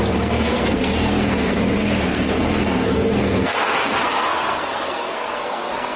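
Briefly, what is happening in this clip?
Road vehicle noise.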